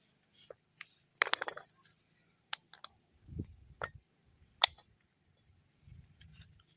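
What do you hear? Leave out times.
Scattered light clicks and knocks of hard objects being handled.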